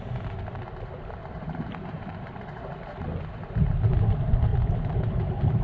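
Scuba regulator exhalation bubbles rumbling, heard underwater. A louder, uneven stretch of bubbling starts about three and a half seconds in.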